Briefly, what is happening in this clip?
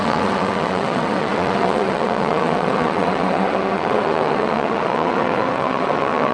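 Geminis GE 650 heavy engine lathe running under power, a steady mechanical whir from its geared headstock drive.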